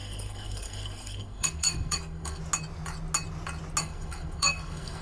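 A metal spoon clinking against a ceramic bowl as a liquid dressing is stirred to dissolve the sugar: a run of about a dozen light, ringing clinks over roughly three seconds, starting a little under one and a half seconds in. A steady low hum lies underneath.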